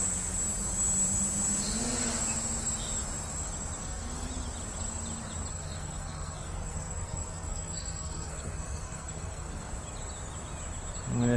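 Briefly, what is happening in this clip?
Small electric quadcopter's motors and propellers buzzing as it takes off and flies.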